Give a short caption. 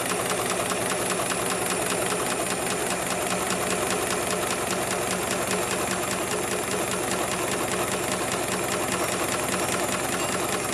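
HIGHTEX 7273PLK automatic programmable pattern sewing machine. It hums faintly with two sharp clacks.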